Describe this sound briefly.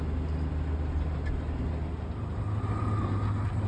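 Tractor diesel engine running steadily while pulling and driving a Hesston 7433 baler.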